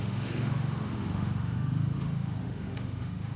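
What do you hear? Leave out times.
A motorcycle passing close by.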